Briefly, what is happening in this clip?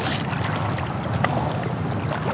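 Kayak paddle dipping in the water.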